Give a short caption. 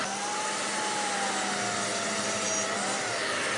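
DeWalt sliding miter saw with a CMT blade running and cutting through a wood slice, its pitch wavering as the blade bites.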